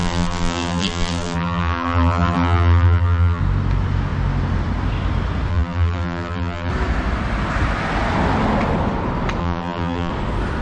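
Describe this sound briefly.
Busy street ambience dominated by steady road-traffic noise, with scattered short clicks and clinks.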